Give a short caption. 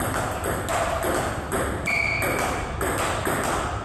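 Table tennis rally: a celluloid ball clicking back and forth off paddles and the table, a long run of quick, sharp clicks.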